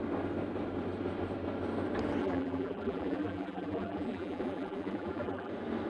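Cat 318C excavator's diesel engine and hydraulics running steadily under working load while the bucket swings and empties rubble, heard from inside the cab. A single short knock comes about two seconds in.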